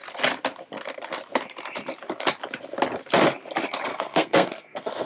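Cardboard Pokémon card collection box being pried and pulled open by hand: irregular clicks, taps and scrapes of the cardboard flaps, with a few louder snaps past the middle. The box is not opening easily.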